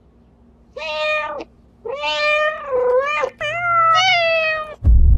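A domestic cat meowing three times, long drawn-out meows, the second and third longer and wavering in pitch. About four and a half seconds in, a sudden deep thud with a low rumble, the loudest sound.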